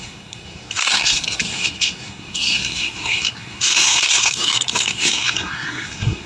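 A hand brushing and scraping through dry fallen leaves and sandy soil. There are two bursts of crunchy rustling, about a second in and again around four seconds in, with lighter rustling between.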